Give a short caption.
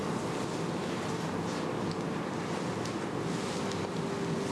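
A steady rushing noise with a faint low hum running under it.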